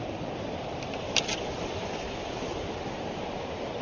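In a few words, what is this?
outdoor ambience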